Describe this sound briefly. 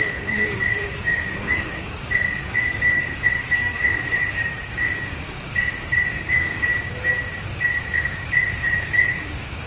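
Forest insects.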